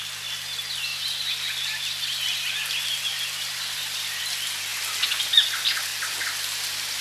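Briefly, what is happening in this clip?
Songbirds singing, many quick chirps and trills overlapping in a chorus, over a faint steady hum.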